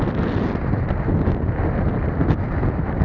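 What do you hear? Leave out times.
Steady wind noise buffeting the microphone of a bike-mounted camera while riding, mixed with bicycle tyres rolling on a gravel towpath and small rattles and ticks from the bike.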